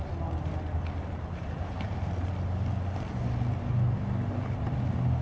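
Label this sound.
wind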